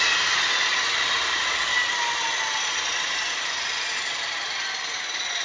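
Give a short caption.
Gas turbine engine spun up by its starter.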